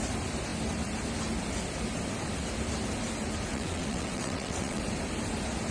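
Seed-sieving and cleaning machine running steadily: an even, dense mechanical noise with a steady low hum, as small seed streams out of its outlet chute.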